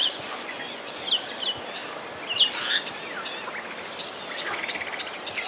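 Steady high-pitched drone of insects, with scattered short bird chirps, several of them quick falling notes.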